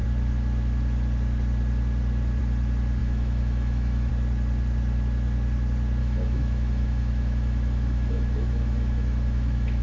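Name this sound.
hum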